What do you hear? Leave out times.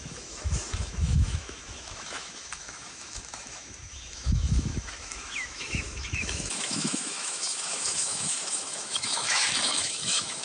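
Water splashing and dripping in a metal basin as leafy greens and a white radish are washed by hand, with irregular splashes and knocks against the basin.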